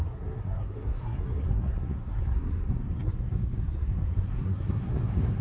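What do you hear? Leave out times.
Steady low rumble of riding a bicycle on a sandy dirt trail: wind on the camera microphone and tyre noise.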